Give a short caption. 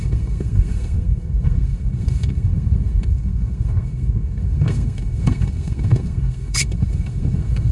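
Inside an Opel car with an Easytronic automated manual gearbox driving on snow: a steady low rumble of engine and tyres, with scattered short clicks and knocks.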